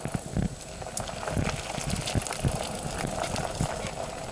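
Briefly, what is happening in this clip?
Footsteps on a rough dirt and gravel track mixed with handling noise from a body-worn camera.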